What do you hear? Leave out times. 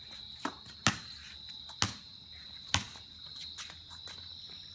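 A basketball bouncing on a concrete driveway, seven or so sharp bounces at uneven intervals, over the steady high chirring of crickets.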